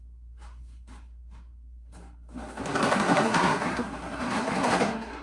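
Paint brush being beaten against the beater rack of a brush-washing bucket to knock the cleaning fluid out of the bristles and dry them: a few separate taps, then about three seconds of loud, rapid rattling whacks that stop suddenly.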